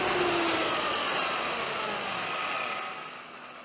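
Traxxas E-Maxx RC monster truck's electric motor and gears whining, the pitch sliding down as it slows, over road noise from its tyres on asphalt. The sound drops away about three seconds in.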